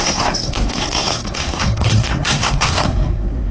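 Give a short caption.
Diamond painting kitting up: irregular clicks and taps of small plastic storage containers.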